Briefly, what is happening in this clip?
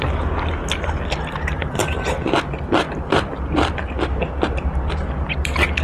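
Close-miked chewing and lip smacking of boiled pork bone meat, with many short, irregular clicks and smacks over a steady low hum.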